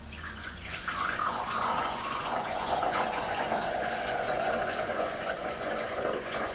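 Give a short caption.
Coffee pouring in a thin stream from a glass carafe into a ceramic cup.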